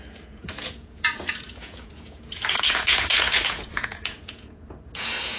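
Spray bottle of alcohol spritzed onto a wet epoxy paint pour: a run of quick clicking spritzes about two and a half seconds in, then one steady hiss of spray just before the end.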